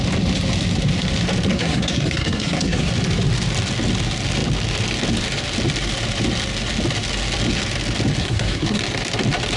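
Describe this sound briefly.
Heavy rain pattering on the roof and windows of a 2011 Infiniti EX35, heard from inside the cabin over a low rumble of tyres on the wet road.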